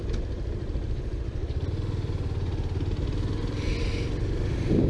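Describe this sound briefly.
Motorcycle riding in town traffic, its engine and the passing air making a steady low rumble.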